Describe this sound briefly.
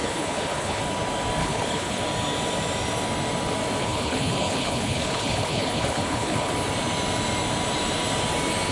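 Steady jet turbine noise: a constant whine over a broad rush.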